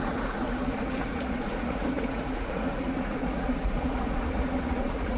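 Electric fishing rig buzzing steadily while its electrode rods are held in the water, an even mechanical hum with no pause.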